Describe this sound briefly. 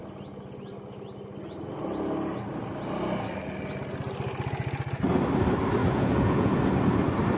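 Scooter engine idling steadily.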